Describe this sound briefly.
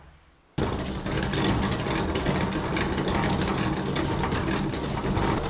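Hand-cranked antique potato peeler.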